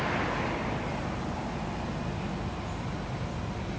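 Diesel locomotives of an approaching freight train, a Canadian Pacific GE ES44AC and AC44CW, running under power as the train pulls out of town: a steady low rumble.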